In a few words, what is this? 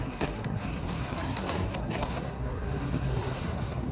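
paper bag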